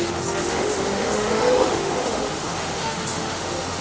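A double-decker bus's engine and drivetrain, heard from the upper deck, humming steadily as the bus drives along. A whine rises in pitch over the first two seconds as the bus gathers speed, then eases off.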